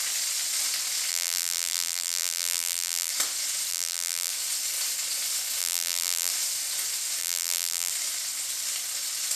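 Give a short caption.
Sausages frying in a pan: a steady high sizzle.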